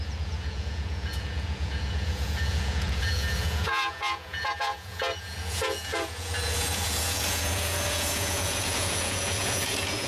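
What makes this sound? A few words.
passenger train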